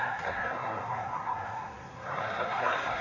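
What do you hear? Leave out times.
Outdoor public warning siren wailing through two cycles.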